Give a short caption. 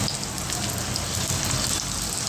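Marinated seer fish steaks sizzling in shallow oil on an iron dosa tawa, a steady hiss with frequent small crackles and pops.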